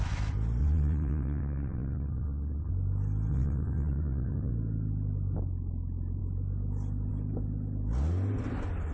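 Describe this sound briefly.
Nissan Skyline HCR32's straight-six exhaust heard at the muffler tip, idling and being free-revved. It rises and falls in two slow swells.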